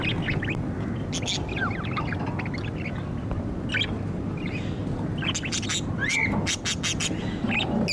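A group of budgerigars chattering in short, overlapping chirps, warbles and squawks, over a steady low background rumble.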